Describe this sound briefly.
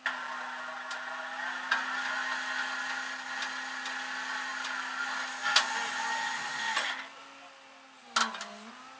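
Irregular metallic clanks, clicks and rattles from tie-down hardware being worked at the front wheel of a rollback tow truck's bed, coming in bursts with short gaps. A steady low hum runs underneath.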